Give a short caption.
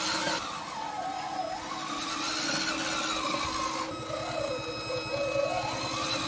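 Electric drive motor and gears of a radio-controlled wooden model truck whining, the pitch rising and falling again and again as it speeds up and slows down, over a steady low hum. The sound breaks off suddenly a few times.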